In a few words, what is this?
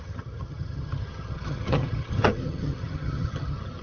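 car door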